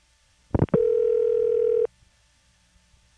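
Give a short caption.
Telephone line.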